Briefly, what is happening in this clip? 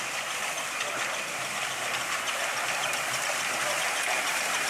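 Miniature live-steam locomotive hauling a train of riders and running past. It gets slowly louder as it nears, with a steady hiss and scattered light clicks.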